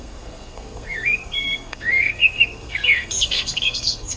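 A small bird singing a short phrase of chirps and warbled whistles, starting about a second in and turning into higher, faster notes near the end.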